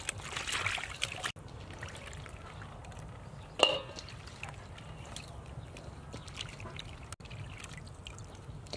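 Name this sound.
water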